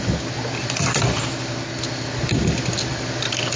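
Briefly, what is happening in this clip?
Hornady Lock-N-Load AP progressive reloading press worked by hand: irregular metallic clicks and clanks as the handle cycles and the shell plate indexes, with brass .45 ACP cases and bullets clinking, some with a brief high ring, as they are set in and taken out. A steady low hum runs underneath.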